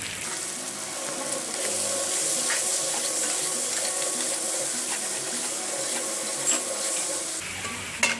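Okra, onions and chicken sizzling in oil in a large metal pot while a long metal spoon stirs them, scraping against the pot. Near the end come several sharp clinks of the spoon against the pot.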